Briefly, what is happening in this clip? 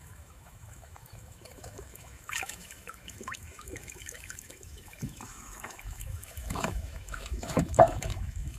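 Small knocks and clicks of a hooked fish being handled and unhooked on wooden boat planks.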